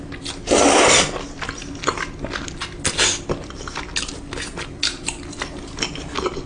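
Close-miked eating: one loud slurp of creamy carbonara tteokbokki noodles about half a second in, then mouth-open chewing with many small wet clicks.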